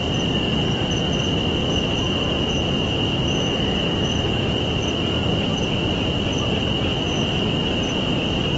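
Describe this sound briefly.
Night insects: a cricket trilling in one steady high tone, with another insect giving short, higher chirps at irregular intervals, over a faint low background hiss.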